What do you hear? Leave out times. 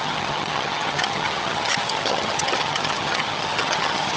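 Diced potatoes, kielbasa and onions sizzling steadily in an opened tinfoil packet on a grate over campfire coals, with many sharp crackles and pops and the foil crinkling as it is pulled open.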